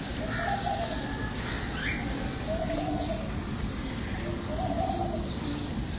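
Domestic high-flyer pigeons cooing faintly, a short coo about every two seconds.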